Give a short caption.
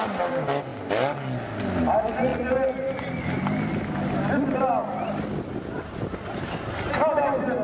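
Several banger-racing car engines running and revving together, their pitches rising and falling as the cars accelerate and slow.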